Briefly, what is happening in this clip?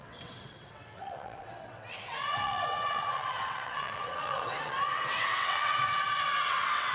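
Basketball game in a gym: a ball bouncing on the hardwood floor amid players' and spectators' shouting voices, echoing in the large hall.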